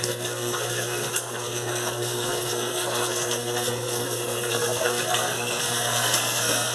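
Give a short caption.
Electrolux LT15F top-loading washing machine draining.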